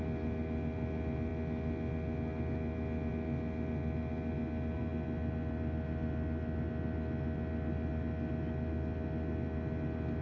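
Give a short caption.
Airliner cabin noise in flight: a steady drone of engines and rushing air with a constant hum of several steady tones.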